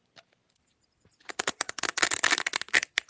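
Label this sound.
pasta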